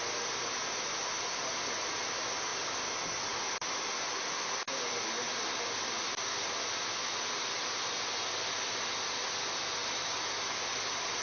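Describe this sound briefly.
Steady, loud hiss of a chilled compressed-air jet blowing onto the cut, over a machine spindle running at 3000 rpm as an indexable carbide insert engraves S45C carbon steel 0.6 mm deep.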